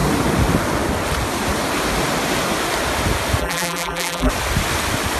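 Ocean surf breaking and washing up the shallows in a steady rush, with wind gusting on the microphone.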